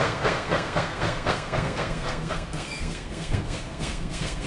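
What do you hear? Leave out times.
Reading & Northern 425, a 4-6-2 Pacific steam locomotive, working steam with a fast, even beat of exhaust chuffs over a steady rumble and hiss.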